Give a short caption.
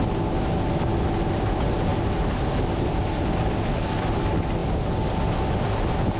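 Twin Mercury V10 350 Verado outboards running steadily at speed, a constant engine drone under wind buffeting the microphone and water rushing past the hull.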